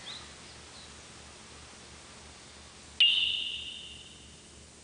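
Two sharp struck percussion hits about two seconds apart, each ringing out bright and fading over about a second and a half, with faint bird chirps at the very start.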